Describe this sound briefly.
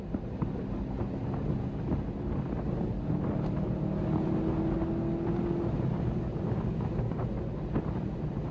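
Chevrolet Corvette C6 Grand Sport's LS3 V8 running at a steady cruise, heard from inside the car's trunk.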